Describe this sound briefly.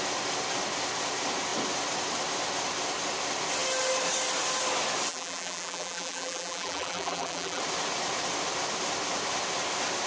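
Table-mounted circular saw running with a steady hum.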